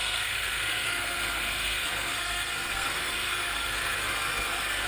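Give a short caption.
The engine of a 1974 Cushman Trackster tracked vehicle running steadily as it drives, its pitch wavering slightly, heard close up from the driver's seat.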